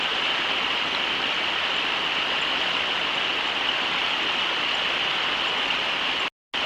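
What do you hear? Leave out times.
Brooks River rushing over shallow riffles: a steady hiss of running water.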